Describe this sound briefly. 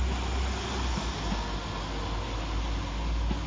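West Midlands Railway diesel multiple unit passing close by, a steady heavy rumble of its engines and wheels.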